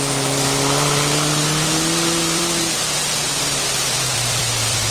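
Half-track snow rail's motor running under load as it drives through snow, its pitch rising slowly over about three seconds and then dropping, over a steady hiss.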